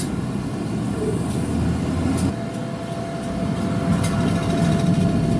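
Route bus running, heard from inside: a steady low engine and road rumble with a few brief rattling ticks, and a faint steady whine coming in about halfway.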